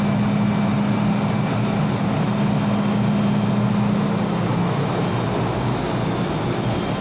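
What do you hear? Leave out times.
MTR M-Train electric multiple unit standing at the platform with a strong steady hum from its equipment.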